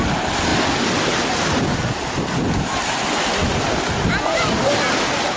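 Small waves washing onto a sandy shore, with wind buffeting the microphone in a steady rush. Faint distant voices come through near the end.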